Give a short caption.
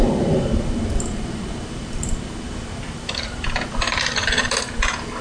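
A few single mouse clicks.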